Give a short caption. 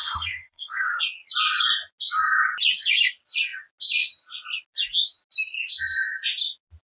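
Small birds chirping in a quick, irregular run of short high calls.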